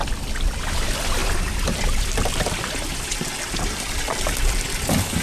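Seawater pouring and dripping off a cast net as it is hauled up out of the sea over a boat's side, over a low steady rumble.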